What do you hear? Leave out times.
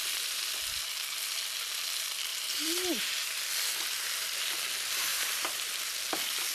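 Crumb-crusted fish fillets frying in hot oil in a pan.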